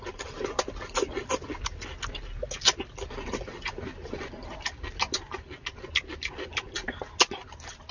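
Close-up eating sounds: crunching and chewing of crispy deep-fried pork leg skin and cucumber, heard as many sharp, irregular crackles and clicks.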